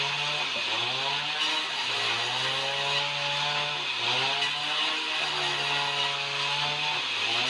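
A vertical band saw ripping a plank of light sengon wood: a steady drive hum under a loud hiss of the blade cutting. The hum sags briefly and recovers three times, about a second in, near the middle and near the end.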